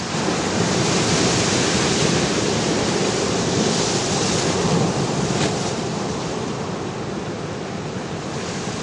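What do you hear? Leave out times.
Ocean surf.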